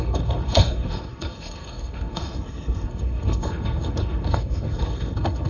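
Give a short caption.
Small clicks and taps of a plastic model-locomotive side frame being handled and pressed into place on its truck.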